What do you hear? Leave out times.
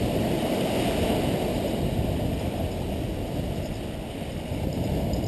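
Surf breaking and washing up a sandy beach: a continuous rushing wash that swells and eases as the waves come in.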